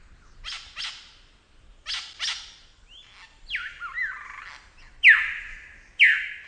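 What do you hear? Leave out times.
Lyrebird singing: a varied, continuous run of loud whistled notes, many sliding quickly downward in rapid series, broken up by sharp clicks and a few short held tones.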